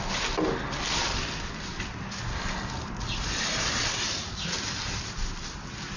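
Thin plastic sheeting rustling and crinkling as it is handled and split into two halves, with one short, sharp pitched sound about half a second in.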